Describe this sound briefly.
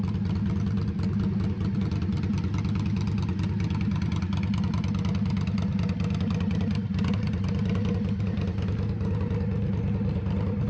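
A 2023 Indian Scout Bobber's V-twin engine idling steadily in neutral through its stock exhaust, with no revving.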